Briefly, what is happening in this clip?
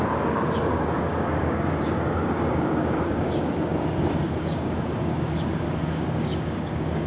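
A flock of seagulls calling, many short high falling cries one after another, over the steady low drone of a tuna boat's engine.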